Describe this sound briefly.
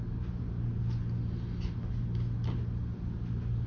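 A steady low hum runs throughout, with a few faint light clicks of a metal spoon against a glass baking dish as butter is dabbed onto fish fillets.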